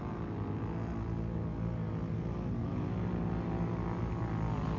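Off-road racing vehicle engines running hard during a mud race, a steady drone of several engine tones with slight rises and falls in pitch.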